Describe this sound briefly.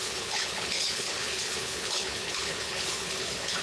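Vegetables stir-frying in a wok over a gas burner: steady sizzling, with a metal ladle scraping and knocking against the wok, over a steady hum.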